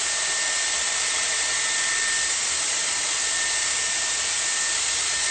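Dyson Airwrap round brush attachment blowing hot air through the hair as it is rolled down a section: a steady rushing hiss with a faint high whine.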